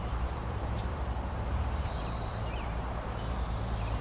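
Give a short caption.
Woodland ambience.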